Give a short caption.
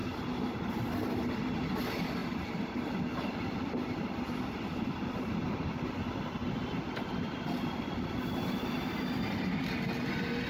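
Wheels of a slow-moving passenger train rumbling on a curve, clicking over rail joints and points, heard close from a carriage window.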